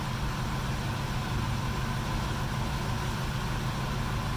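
Steady low mechanical hum with a faint steady high tone above it.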